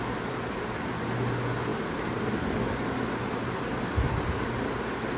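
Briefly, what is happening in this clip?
Mutton in spiced onion-tomato masala sautéing in an aluminium pressure cooker as a steel ladle stirs it: a steady sizzling hiss over a low hum.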